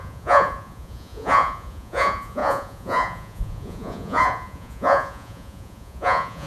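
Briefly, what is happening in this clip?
A dog barking over and over, about a dozen short barks in uneven runs.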